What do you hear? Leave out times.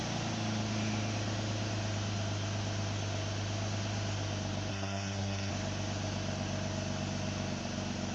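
2011 Nissan Murano's 3.5-litre V6 petrol engine idling steadily, heard from inside the cabin.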